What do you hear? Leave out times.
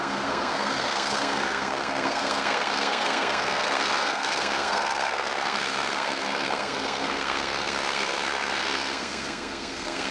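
Saab 340 taxiing on its two General Electric CT7 turboprops.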